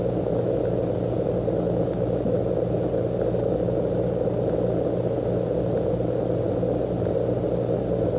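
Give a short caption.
A steady, unchanging low droning hum.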